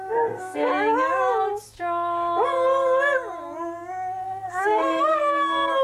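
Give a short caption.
An Australian shepherd–border collie cross dog howling in long, wavering howls, with a person singing lower held notes along with him.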